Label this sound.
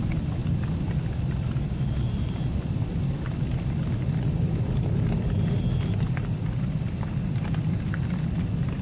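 background ambience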